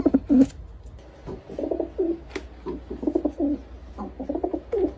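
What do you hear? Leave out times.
Pigeons cooing in a run of low, throaty, repeated calls.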